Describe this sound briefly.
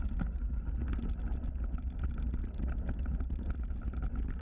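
Steady rumble and wind buffeting on an action camera's microphone while riding a mountain bike down a snowy forest trail.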